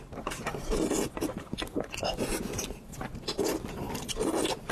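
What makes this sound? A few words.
eating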